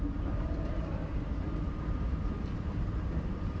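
Moving escalator running: a steady low rumble of its drive and steps with a faint steady whine, under faint background voices.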